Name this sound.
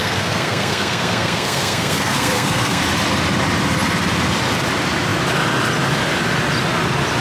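traffic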